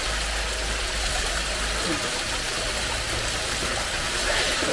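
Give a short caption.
Steady rush of flowing water from the pool in a bear enclosure.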